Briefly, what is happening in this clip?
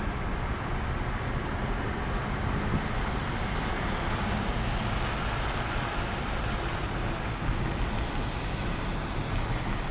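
Steady road noise from a moving car, heard inside its cabin.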